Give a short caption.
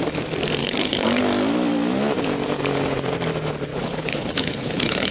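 Dirt bike engine revving up and down over and over as it is ridden along a rough trail, the pitch constantly rising and falling with the throttle. Several brief loud rushes of noise break through along the way.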